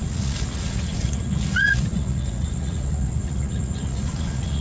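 A single short, high whistle about two seconds in, rising briefly and then held, over a steady low rumble of open-air background noise.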